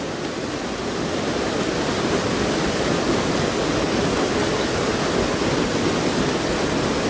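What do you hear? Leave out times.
Waterfall pouring down a rock face into a pool.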